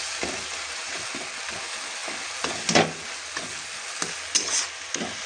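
Tomato masala sizzling in a metal kadai while a metal spatula stirs and scrapes it, in many short strokes with one louder scrape about two and a half seconds in. The tomatoes are frying down to a done masala.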